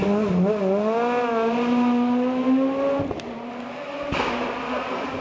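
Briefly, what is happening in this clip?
Renault Clio rally car's engine at high revs approaching the corner.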